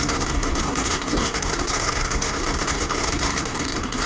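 Electric arc welding on a steel boat-trailer guide pole: the arc keeps up a steady crackling hiss.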